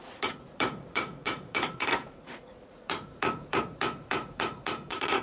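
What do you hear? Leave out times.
Hand hammer forging a hot railroad-spike steel blade on an anvil.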